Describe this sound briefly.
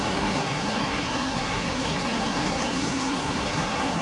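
Concrete mixer truck's diesel engine running steadily while the mixing drum turns, a constant hum of several even tones that holds throughout.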